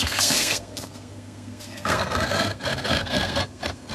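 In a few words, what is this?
craft knife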